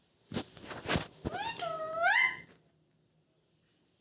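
A few sharp taps in the first second and a half, then a pet parakeet giving a short run of rising squawky chirps, the last one the loudest.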